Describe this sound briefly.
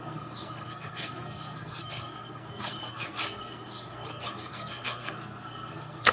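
Nail file rasping across a fingernail in short, quick strokes that come in little runs.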